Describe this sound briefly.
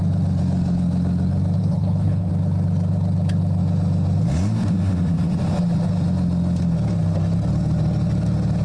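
Jeep Cherokee's engine running under load as it crawls up a muddy slope, mostly at steady revs.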